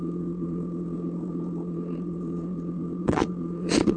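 Steady low electrical-sounding hum, with a brief click at the very start and two short, sharp knocks about three and four seconds in, the loudest of them close together.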